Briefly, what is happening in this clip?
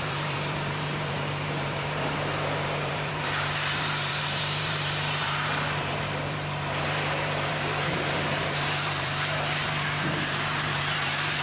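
High-pressure washer jet spraying water onto a car's body panels: a hiss of spray that swells and fades as the jet is moved across the car, over a steady low hum.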